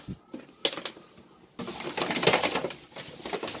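Empty plastic bottles tossed into a plastic PMD rubbish bag: a few light knocks in the first second, then, about two seconds in, a stretch of crinkling and rustling of plastic that dies away.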